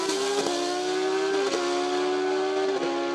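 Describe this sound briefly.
Two drag-racing motorcycles idling steadily at the starting line.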